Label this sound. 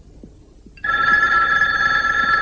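telephone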